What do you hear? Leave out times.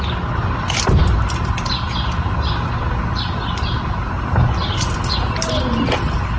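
Small songbirds chirping, short high calls repeated again and again, over a steady low rumble.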